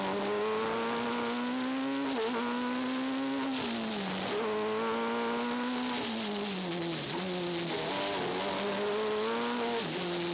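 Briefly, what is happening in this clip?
Formula Student race car's engine heard from onboard.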